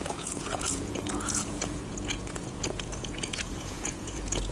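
Close-up chewing of a mouthful of pide flatbread: many small, sharp wet mouth clicks and crunches.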